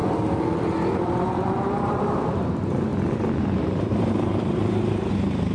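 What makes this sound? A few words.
motorcycle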